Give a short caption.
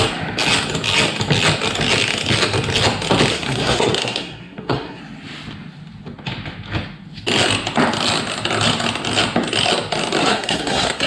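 Hand ratchet clicking in long runs of rapid ticks as fasteners are turned, with short pauses and a few knocks between runs.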